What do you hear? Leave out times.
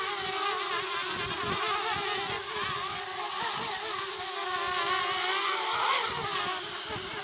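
Eachine Falcon 180 mini quadcopter's motors and propellers buzzing in flight. The pitch wavers up and down continually as the throttle changes while the quad is buffeted and corrected.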